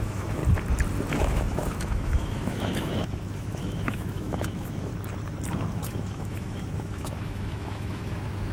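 Outdoor background noise: a steady low rumble and hiss, with scattered small clicks and rustles.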